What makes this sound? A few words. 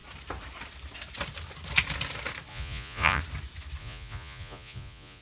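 handling noise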